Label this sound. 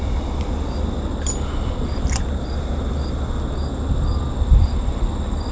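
cricket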